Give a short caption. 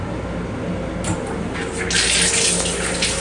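Restroom sink faucet in an M7 railcar running, a thin stream of water splashing into the basin.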